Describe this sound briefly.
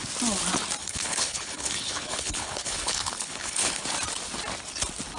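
Footsteps through dry brush: boots crunching and twigs snapping in irregular sharp cracks as stiff stems scrape past legs.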